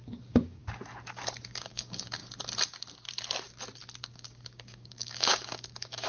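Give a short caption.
Foil trading-card pack wrapper crinkling and tearing as it is pulled open by hand, in irregular rustling bursts.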